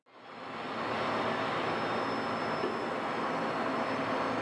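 Steady machine-shop running noise from a CNC lathe and the machinery around it, with a thin high steady tone over it, fading up about half a second in.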